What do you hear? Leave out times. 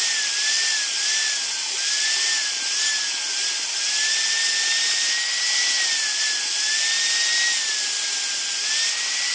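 Light scattered clicks and scrapes of metal on aluminium.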